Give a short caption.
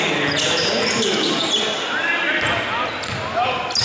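Live gym sound from a high school basketball game: crowd voices and cheering, with basketball bounces and short sharp clicks of play on the court.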